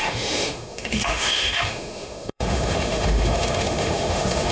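A few light knife taps on a wooden cutting board while a green bell pepper is sliced. About halfway through, this gives way to a pot of water at a rolling boil, a steady bubbling hiss.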